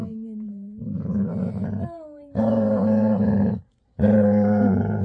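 Yellow Labrador retriever giving a loud, drawn-out happy growl while having its chin rubbed: a grumbling, pitched vocalization in three long bouts with short pauses between, the dog's sign of contentment rather than aggression.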